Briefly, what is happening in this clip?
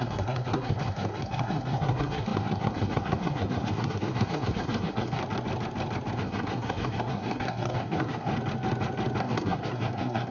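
BP1530L embroidery machine stitching a design.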